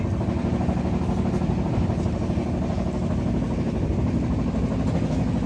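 Steady rumble of a moving passenger train heard from inside a sleeper coach: wheels running on the rails with a constant low hum underneath.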